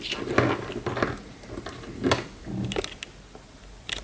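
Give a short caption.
Small 3D-printed plastic frame parts of a micro quadcopter being handled and pushed together by hand: irregular clicks, taps and scraping, coming in clusters with short pauses between.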